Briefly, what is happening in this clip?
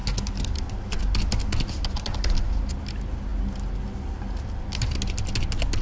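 Typing on a computer keyboard.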